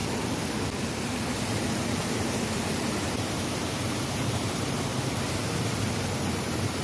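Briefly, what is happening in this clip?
Water sheeting down the concrete walls of a cascade fountain and splashing into the channels below: a steady, even rush of falling water.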